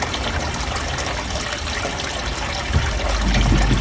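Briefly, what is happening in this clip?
Steady trickling and splashing of water running into a koi pond, with a few low rumbles.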